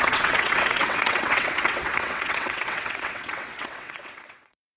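Audience applauding, a dense patter of hand claps that gradually fades and cuts off to silence about four and a half seconds in.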